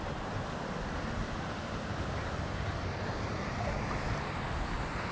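Steady wind noise on the microphone: a low, fluttering rumble with a hiss above it.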